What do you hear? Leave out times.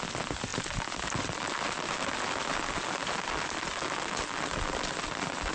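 Steady rain falling, with many small drop hits close to the microphone.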